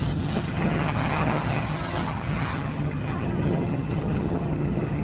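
Wind buffeting a Garmin VIRB action camera's microphone while skiing downhill at about 25–30 km/h, a loud steady rush, with the hiss of skis sliding over groomed snow.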